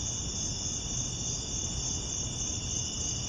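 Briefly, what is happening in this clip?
A steady, unbroken high-pitched trilling of night insects, without pause or change in level.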